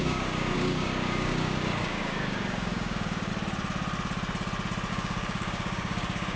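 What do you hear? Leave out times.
A new dual-fuel portable generator's engine running on gasoline with no load, its breakers off, during the first minutes of its break-in run.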